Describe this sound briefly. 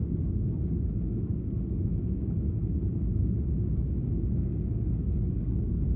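Cabin noise inside a Boeing 737-800 airliner: a steady, loud low rumble of its CFM56-7B engines and airflow.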